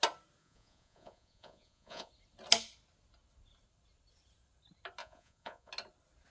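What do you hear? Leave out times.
Irregular metallic clicks, taps and clinks of hand tools and engine parts being handled on a small diesel engine.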